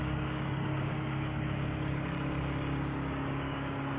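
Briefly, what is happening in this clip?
Engine of the machine moving the engineless backhoe, running steadily with a low hum.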